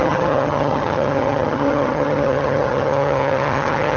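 Steady background hum and hiss inside a car's cabin, with a faint steady low tone and no distinct events.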